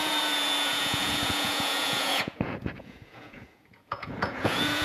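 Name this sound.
cordless drill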